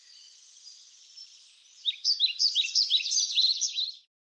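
Small birds chirping: faint at first, then about two seconds in, a quick run of short, falling chirps that cuts off suddenly near the end.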